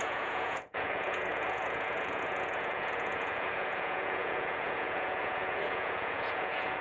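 Steady rushing noise of a small boat at sea, engine and wind on the microphone, with a faint steady whine. It drops out abruptly for a split second about half a second in.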